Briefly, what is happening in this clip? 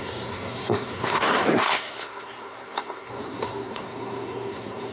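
Steady high-pitched trill of insects.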